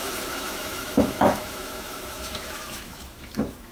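Hot pot of oil-toasted rice sizzling, the hiss dying away as the added water quenches it. A spatula knocks against the pot twice about a second in and once more near the end.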